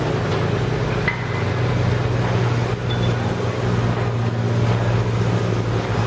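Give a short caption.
Steady low engine drone of construction machinery running, under a haze of street traffic noise.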